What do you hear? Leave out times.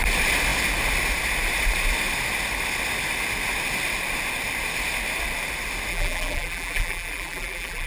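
Water rushing and splashing past a surfboard riding a wave, with wind rumbling on the microphone.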